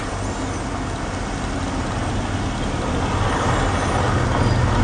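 A low, steady engine rumble that grows louder toward the end.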